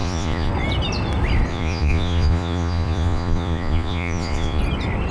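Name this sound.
birds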